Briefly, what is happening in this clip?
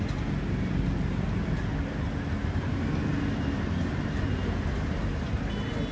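Steady roadside traffic noise with a vehicle engine running, over an even hiss.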